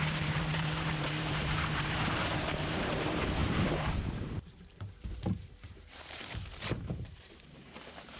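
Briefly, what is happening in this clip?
Yamaha outboard engine driving a boat at speed, a steady hum under wind buffeting the microphone.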